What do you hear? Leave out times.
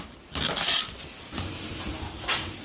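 Kitchen knife slicing a yellow bell pepper into strips on a wooden cutting board.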